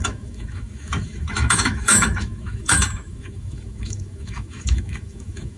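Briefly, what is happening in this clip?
Wire pet cage rattling and clanking as a cat paws at its bars and pushes its way in.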